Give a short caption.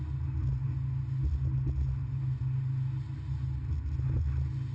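Outboard motor on a small aluminium boat running fast across chop: a loud, steady low drone with an uneven rumble beneath it as the hull throws spray.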